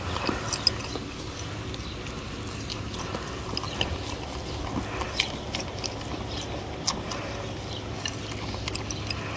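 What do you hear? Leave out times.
Sheep eating pellet treats out of a hand-held plastic dish.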